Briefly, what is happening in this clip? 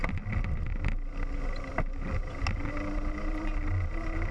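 Trek X-Caliber mountain bike rolling on pavement, heard from a camera mounted low on its frame: a steady rush of tyre and wind noise with a tyre hum that slowly rises and falls in pitch with speed.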